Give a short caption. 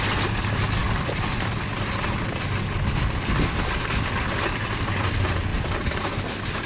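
Wire shopping cart pushed across a paved parking lot: a steady rattle from its wheels and basket.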